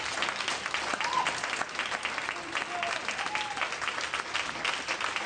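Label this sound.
applause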